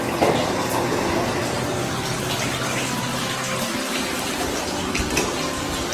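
Water pouring from a bath tap into a filling bathtub, a steady rushing splash, with a couple of light knocks.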